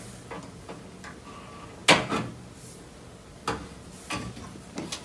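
Greased brass tuning slides of a tuba being pushed back into their tubes by hand: a series of short knocks and metal clunks, the loudest about two seconds in.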